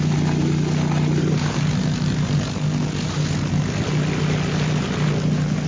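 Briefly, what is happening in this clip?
Pressure washer running steadily: a constant motor hum under the hiss of the water jet.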